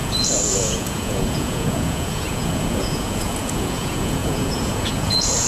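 A songbird giving a short, high call twice, about five seconds apart, over steady outdoor background noise.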